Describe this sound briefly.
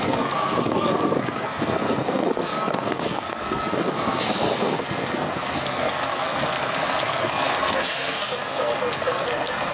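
Fire engine's diesel engine running as the truck pulls in close.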